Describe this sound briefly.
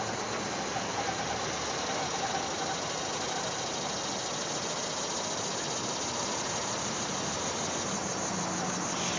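Steady rumble and hiss of a running vehicle engine, unchanging throughout, with faint steady tones in it.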